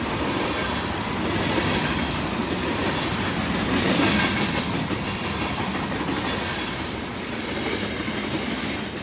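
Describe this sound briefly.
Freight train cars rolling past at close range, their steel wheels clattering over the rail joints.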